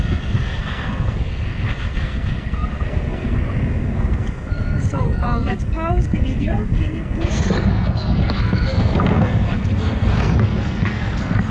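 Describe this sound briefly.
Airflow buffeting the microphone of a handheld action camera in flight under a tandem paraglider: a steady low rushing with short snatches of voices over it.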